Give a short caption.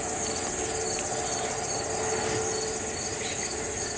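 A chorus of field insects calling.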